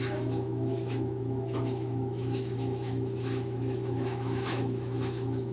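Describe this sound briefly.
A steady low hum, with a fainter pulsing tone above it and scattered faint rustles.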